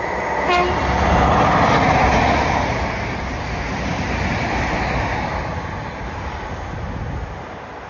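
Passenger train passing at speed, sounding one very short horn toot about half a second in; the rush of the train swells to its loudest a second later, then fades away.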